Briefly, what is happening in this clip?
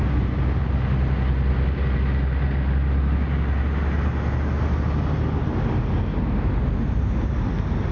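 Heavy road traffic: diesel semi-trucks, a tipper truck and cars passing in a steady stream, their engine notes mixed with continuous tyre noise.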